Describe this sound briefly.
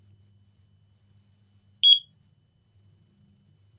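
Raymarine ST2000+ autopilot's piezo buzzer giving four short, high beeps at uneven intervals while the unit is powered on the bench.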